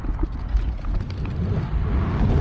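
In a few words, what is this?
road noise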